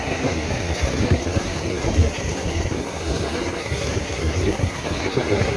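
Loaded container flatcars of a freight train rolling past: a steady rumble with dense clatter of steel wheels on the rails.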